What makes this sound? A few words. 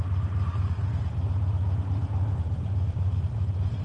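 motorcycle engine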